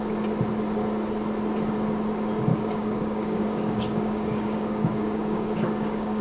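Steady background hum holding one constant low tone, with a few faint ticks.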